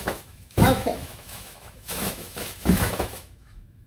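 Boxed cosmetic and fragrance packages being handled and moved off a table into a bag: several short bursts of rustling and knocking.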